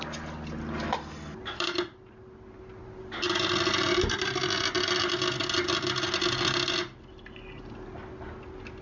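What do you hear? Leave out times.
Gasless flux-core MIG welder arc crackling as it welds a BMW E36 differential's gears solid to lock it, in two runs.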